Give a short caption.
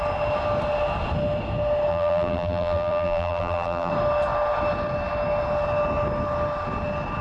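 Embraer ERJ-175 jet's turbofan engines running steadily at taxi power: a constant high whine that holds its pitch, over a heavy low rumble.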